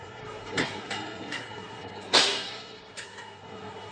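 Plate-loaded gym machine clanking once, sharply, about two seconds in, over steady gym background noise.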